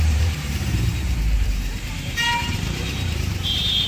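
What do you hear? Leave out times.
Road traffic at night.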